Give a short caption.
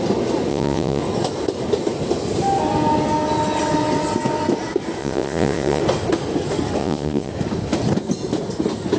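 A passenger train running along the track, heard from the side of a coach, with steady wheel-on-rail noise and clatter throughout.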